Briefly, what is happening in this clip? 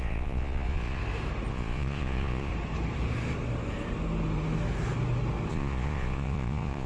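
Street traffic.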